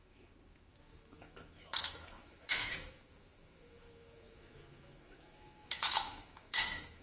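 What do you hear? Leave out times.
A metal spoon clinking and scraping against a bowl while scooping chopped vegetables.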